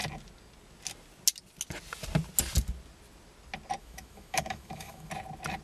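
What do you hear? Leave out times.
Ratchet wrench clicking in quick, uneven runs as a 10 mm Allen socket on an extension backs out a loosened steering-wheel bolt.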